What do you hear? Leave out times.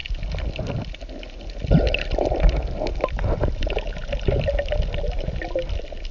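Seawater heard from underwater: a muffled, steady wash of moving water with gurgling, broken by scattered sharp clicks and knocks.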